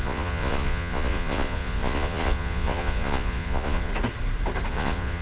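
Train wheels clattering over rail joints: a quick, slightly uneven run of sharp clacks, about four a second, over a steady low rumble.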